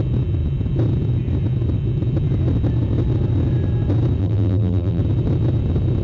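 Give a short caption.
A steady, loud low rumble of wind buffeting the exposed nest camera's microphone, fluttering in strength.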